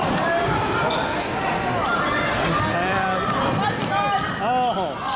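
Basketball being dribbled on a hardwood gym floor, with many short, high sneaker squeaks from the players moving.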